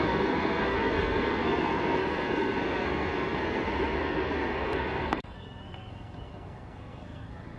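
Loaded open ore wagons (BOXN) of a freight train rolling past close by, a loud, steady rumble of wheels on rail. It stops abruptly about five seconds in, giving way to much quieter background sound.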